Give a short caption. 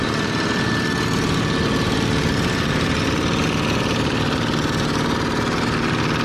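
Single-cylinder diesel engines of two-wheel walking tractors running steadily while pulling loaded trailers through a muddy rice field. The sound changes abruptly a few times.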